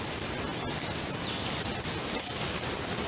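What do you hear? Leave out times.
Dry leaf litter rustling and crackling underfoot on a forest floor.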